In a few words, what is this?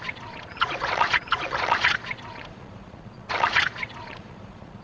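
water splashing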